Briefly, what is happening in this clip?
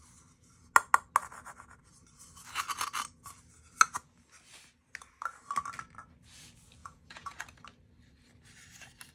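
Plastic toy fruit being handled and cut apart with a plastic toy knife: bouts of scratchy rasping as the hook-and-loop joined pieces pull apart, with plastic clicks and rubbing in between.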